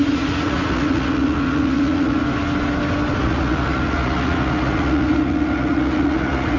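Motorcycle engine held at steady high revs at highway speed, its pitch creeping slightly upward, over heavy wind rush.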